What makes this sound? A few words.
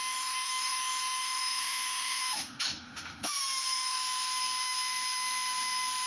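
air wrench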